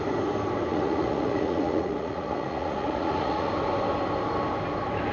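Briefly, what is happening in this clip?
McDonnell Douglas MD-11F trijet's turbofan engines whining steadily at taxi power, with several steady high tones over the jet noise.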